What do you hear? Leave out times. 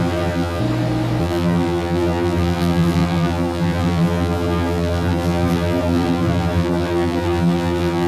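Steady low electrical or machine hum with a faint hiss underneath, unchanging throughout.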